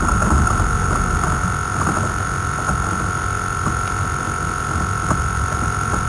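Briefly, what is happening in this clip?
Low rumble of wind on the microphone over a steady high hum, with a few faint clicks scattered through.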